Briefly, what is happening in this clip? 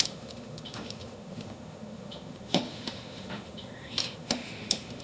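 Plastic Lego Technic beams, pins and plates being handled and pressed together, giving irregular sharp clicks and small knocks.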